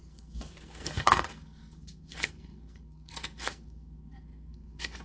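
Scissors snipping paper: a handful of short, separate cuts, the sharpest about a second in, with some paper handling between them.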